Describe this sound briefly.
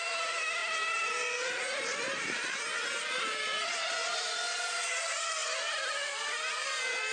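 High-pitched nitro glow engines of 1/8-scale on-road RC racing cars, their pitch rising and falling again and again as they accelerate out of corners and lift off into them.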